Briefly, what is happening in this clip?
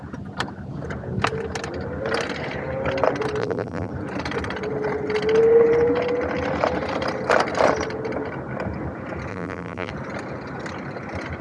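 Bicycle riding over concrete: a steady rolling noise with many sharp rattling clicks and knocks from the bike and its front basket.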